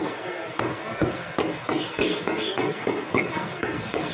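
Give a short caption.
Butcher's cleaver chopping mutton.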